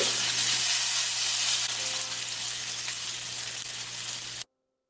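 A hot coconut-oil tempering of mustard seeds, shallots and curry leaves sizzling as it is poured over a shrimp curry. The hiss slowly dies down, then the sound drops out entirely near the end.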